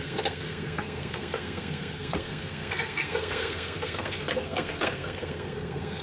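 Flounder simmering in sauce in an aluminium pan on a gas hob: a steady bubbling hiss, with light clinks and knocks scattered throughout as the pan and utensils are handled.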